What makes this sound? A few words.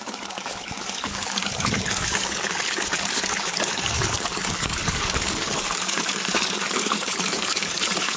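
water spout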